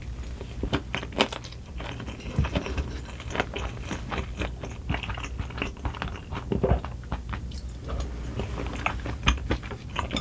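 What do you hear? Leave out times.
Close-miked chewing and crunching bites of spicy fried rice with pork cartilage (ohdolppyeo), many small crackles and clicks.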